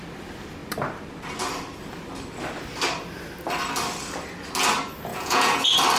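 Curtains being pulled aside along their rail: fabric swishing with a few light clicks, the loudest swishes near the end.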